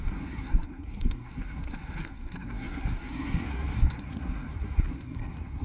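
Wind buffeting the microphone: a low, gusting rumble with uneven surges.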